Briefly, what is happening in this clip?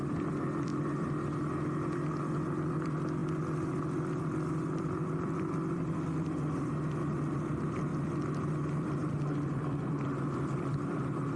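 Motorcycle engine running steadily while riding on a wet road, with an even hiss over it.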